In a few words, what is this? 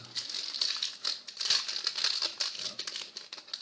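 foil wrapper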